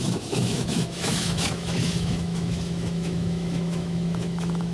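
PDQ Tandem automatic car wash heard from inside the car. Cloth brush strips rub and slap against the car in the first second or so. After that a steady low machine hum runs under water spraying over the car.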